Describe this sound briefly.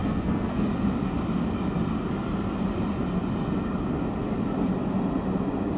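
Class 67 diesel locomotive with its EMD two-stroke V12 approaching and passing through a station.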